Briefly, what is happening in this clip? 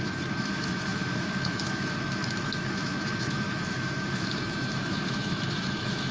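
Butter sizzling in a non-stick frying pan with sliced garlic and chopped chillies frying in it: a steady hiss with many fine crackles, over a constant low hum and a thin steady high tone.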